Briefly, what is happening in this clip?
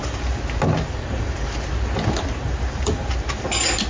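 A litter of five-week-old American Bully puppies moving and playing, with faint whimpers and scattered bumps and knocks.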